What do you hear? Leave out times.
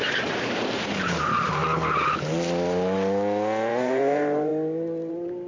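Rally cars driven hard past one after another, their engines revving up and dropping back repeatedly through gear changes, with tyres skidding on loose gravel.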